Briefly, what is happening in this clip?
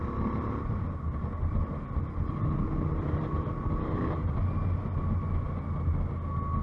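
Motorcycle engine heard from the rider's seat while riding, with wind noise.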